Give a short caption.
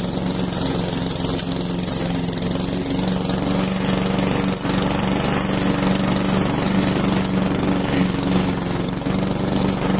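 Hyundai HDM 510P petrol lawn mower engine running steadily while the mower is pushed across grass, an even engine tone with no change in speed.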